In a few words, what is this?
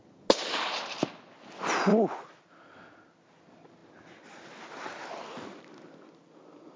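rifle shot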